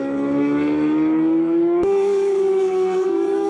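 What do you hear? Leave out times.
J-GP2 racing motorcycle engines at high revs through a corner, one bike after another.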